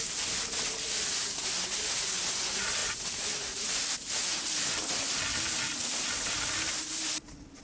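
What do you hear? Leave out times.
Wind on the camera microphone: a loud, steady hiss with rumble underneath and a faint wavering low whistle.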